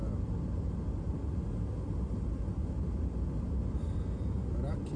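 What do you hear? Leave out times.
Steady road and tyre rumble with engine noise, heard inside a car's cabin while driving.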